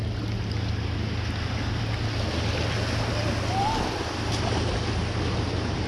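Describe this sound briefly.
Shallow surf washing around the feet, mixed with wind buffeting the microphone in a steady low rumble.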